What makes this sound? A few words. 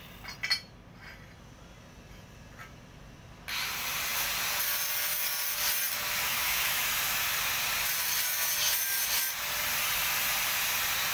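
angle grinder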